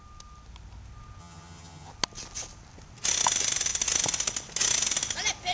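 Toy gun firing: two loud bursts of fast, even rattle, each about a second and a half long with a brief gap between, starting about halfway in.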